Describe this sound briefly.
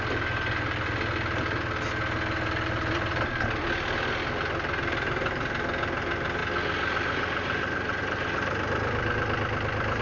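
John Deere utility tractor's diesel engine running while its front loader works, the engine note shifting a few times as the revs and load change.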